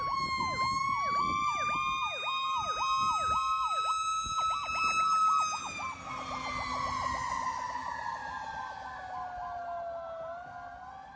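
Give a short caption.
Fire engine siren: a slow wail rising and falling throughout.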